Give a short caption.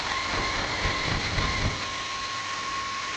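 Portable band saw running with a steady whine and hiss as its blade cuts a brass bar.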